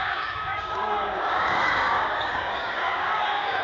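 Crowd noise in a gym during a basketball game: many voices talking and calling out from the stands, with a basketball being dribbled on the hardwood court.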